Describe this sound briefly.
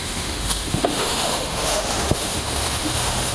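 Rustling and scratching of chicken pieces being tossed and rolled in a dry flour coating, over a steady rushing background noise.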